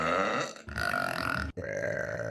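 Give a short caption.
Women belching one after another, a dozen or more loud burps cut back to back.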